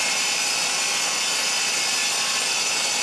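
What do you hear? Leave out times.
Power tool cutting into a wooden floor plank, running steadily throughout.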